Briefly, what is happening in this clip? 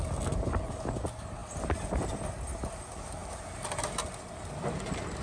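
Heavy truck on the move: steady engine and road rumble with frequent short knocks and rattles throughout.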